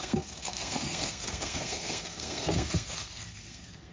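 Thin plastic packaging crinkling and rustling as a cookware pot is pulled out of its bag and bubble wrap. There is one sharp knock about a third of a second in and two softer knocks near the three-second mark.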